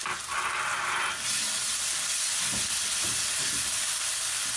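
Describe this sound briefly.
Onions, spices and ginger-garlic paste sizzling in hot oil in a nonstick wok while a wooden spatula stirs and scrapes them.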